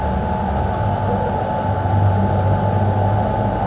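Low, steady rumble of street traffic, with no distinct events.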